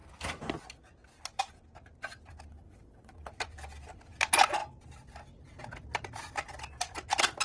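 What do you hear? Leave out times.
Irregular metallic clinks, clanks and light scrapes as pressed-steel toy dump truck parts and hand tools are handled and knocked together during disassembly.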